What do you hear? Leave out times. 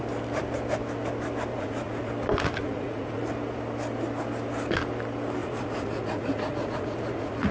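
Kitchen knife peeling the skin off a mango by hand.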